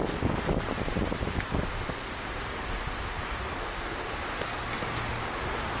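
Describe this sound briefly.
Steady outdoor street noise with a low rumble of distant traffic.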